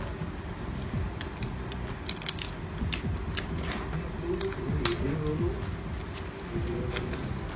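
Clear plastic shrink wrap on a phone's retail box crinkling and crackling as it is torn and peeled off by hand, in many short irregular crackles over a steady low background hum.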